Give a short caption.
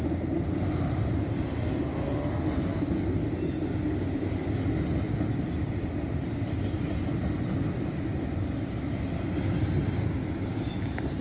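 Northbound CSX double-stack intermodal freight train rolling past at close range: a steady, loud rumble and clatter of well cars loaded with containers.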